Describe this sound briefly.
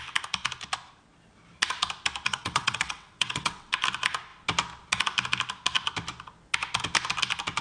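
Fast typing on an HP OMEN Encoder mechanical keyboard with Cherry MX Brown switches, which are tactile and non-clicky.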